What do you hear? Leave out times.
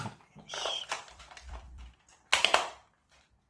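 Irregular small clicks, taps and rustles of the plastic parts and wiring of a 1:16 scale radio-controlled toy tractor being handled and fitted together by hand, with a few sharper knocks.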